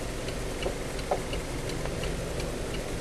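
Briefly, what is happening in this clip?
Car turn-signal indicator ticking steadily inside the cabin over a low, steady road-and-engine rumble, with a few soft knocks.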